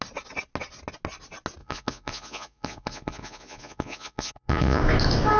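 Marker pen writing on a board: a quick run of short scratchy strokes, one after another. About four and a half seconds in, it cuts to a louder steady background hiss and rumble, with a brief pitched sound near the end.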